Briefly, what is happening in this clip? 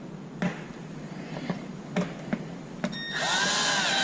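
Cordless drill-driver running screws into an aluminium cover.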